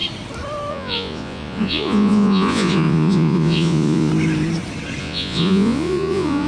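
Domestic cat growling and yowling: a falling moan about half a second in, then a long low drawn-out growl, then a rising, wavering yowl near the end. It is the warning sound of a cat guarding food from another cat.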